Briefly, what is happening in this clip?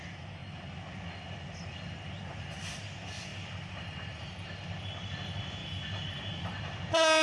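A GT38AC diesel-electric locomotive approaching with a low rumble that slowly grows louder.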